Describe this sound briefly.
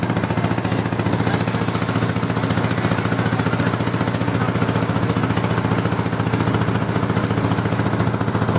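The inboard engine of a wooden river boat running steadily under way, with water rushing and splashing along the hull.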